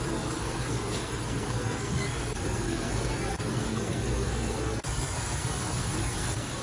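Flour-coated chicken pieces deep-frying in a large fryer of hot oil, sizzling and bubbling steadily over a low hum.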